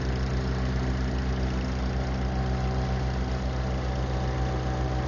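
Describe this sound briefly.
Tractor-driven groundnut thresher running steadily, the tractor's diesel engine drone blended with the thresher's mechanical hum.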